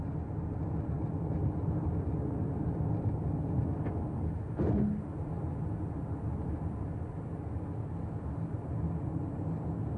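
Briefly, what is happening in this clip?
Steady tyre and engine noise of a car driving at road speed.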